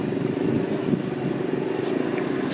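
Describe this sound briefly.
A motor engine running steadily, with a low even hum that grows gradually louder.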